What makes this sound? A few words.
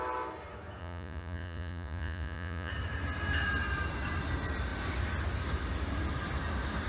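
train horn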